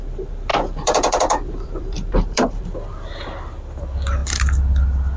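Car seatbelt unbuckled with a sharp click about half a second in, followed by a quick rattle of clicks as the belt reels in and another sharp click. A low engine hum grows louder near the end as the driver climbs out.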